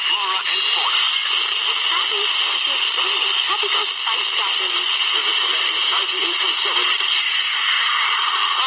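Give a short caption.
Small analog pocket radio's speaker playing a weak, distant FM broadcast: a presenter's English talk heavily mixed with steady static hiss, the sign of a faint signal picked up at long range on a telescopic antenna.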